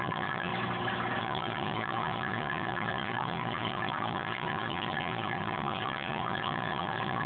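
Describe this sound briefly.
Aquarium pump running with a steady hum, over water trickling and bubbling in the tank.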